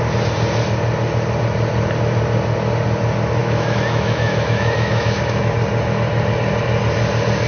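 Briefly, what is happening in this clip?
A heavy machine's engine running steadily at a constant speed.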